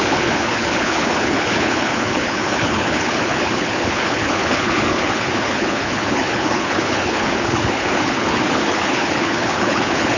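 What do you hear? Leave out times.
Heavy rain pouring down in a storm, a steady dense hiss.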